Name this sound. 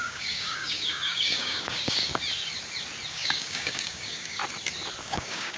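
bird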